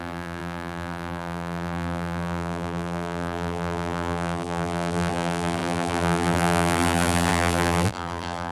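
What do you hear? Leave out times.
A train passing close by.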